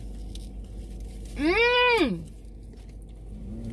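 A woman hums "mmm" with her mouth full, tasting vegan pizza: one long hum that rises and falls in pitch about one and a half seconds in, and a short faint one near the end, over a steady low hum.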